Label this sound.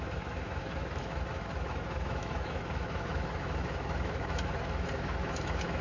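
tractor engine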